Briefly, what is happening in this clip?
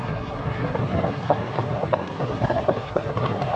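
Bicycle ride along a road: steady rolling and wind noise, with frequent small rattles and knocks throughout.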